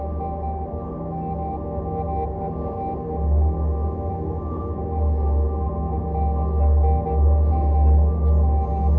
At the temporary sound park exhibition with installation works of students as part of the Fortress Hill project. Here the close up recorded sound of the water fountain sculpture realized by Raul Tripon and Cipi Muntean in the first tube of the sculpture.
Soundmap Fortress Hill//: Cetatuia - topographic field recordings, sound art installations and social ambiences